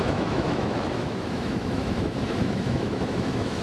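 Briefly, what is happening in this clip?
Ocean surf breaking on a sandy beach, with strong wind buffeting the microphone in a steady rush.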